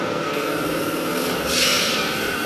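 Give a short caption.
Compressed-air paint spray gun hissing steadily as it sprays paint onto car body panels, over a steady mechanical hum.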